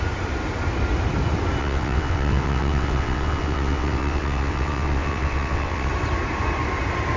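Boeing 777-300ER's GE90 turbofan engines on the landing rollout: a heavy, steady low rumble with a thin whine that slowly falls in pitch.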